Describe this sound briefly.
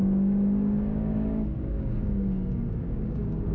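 VW Golf 7.5 GTI TCR's turbocharged 2.0-litre four-cylinder engine heard from inside the car, revving up hard under acceleration and dropping back as it lifts off for corners.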